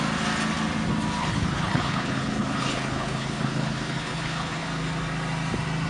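Ride-on lawn tractor's engine running at a steady speed as it drives across grass.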